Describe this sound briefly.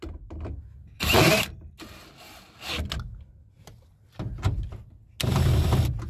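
Power drill with a socket bit run in several short bursts, driving bolts tight into the sliding door's inner steel panel, with small clicks between the runs.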